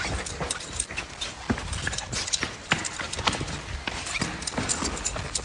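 A small dog's claws clicking quickly and unevenly on a hard tiled floor as it runs.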